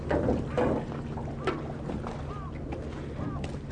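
Several sharp knocks in the first two seconds over a faint steady low hum, followed by a few faint short chirps.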